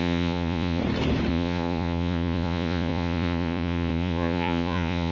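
Motorbike engine running at a steady speed while riding, with wind rushing over the microphone. Short bits of voice come near the start and again about four and a half seconds in.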